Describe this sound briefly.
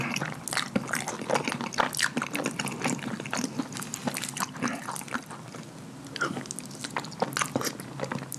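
Wet chewing and lip smacking of a mouthful of soft lasagna in cheese sauce, a steady run of quick sticky clicks and squelches.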